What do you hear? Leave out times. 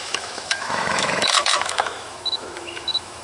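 Camera handling noise.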